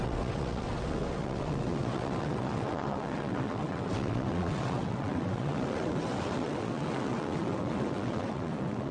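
Sea waves washing and wind blowing in a steady, fairly loud sea ambience, swelling briefly a couple of times.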